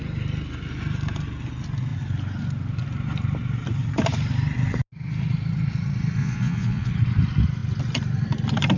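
Rustling and a few sharp clicks as small fish and dry grass are picked out of a cast net, over a steady low rumble; the loudest click comes near the end.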